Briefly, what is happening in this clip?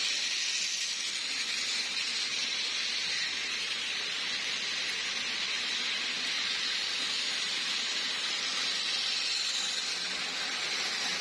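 Several battery-powered plastic toy trains running on plastic track: a steady whirring and rattling of small motors and wheels that holds without pause.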